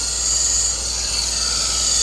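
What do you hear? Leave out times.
A 2x42 belt grinder running with a felt belt loaded with blue compound.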